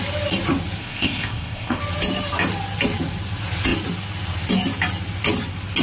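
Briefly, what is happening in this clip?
Metal spatula scraping and clanking against a kadai as leafy greens are stir-fried, with the oil sizzling.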